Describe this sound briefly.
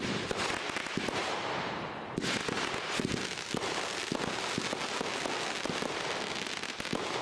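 Aerial fireworks going off in a dense barrage: many bangs in quick succession over a continuous crackle.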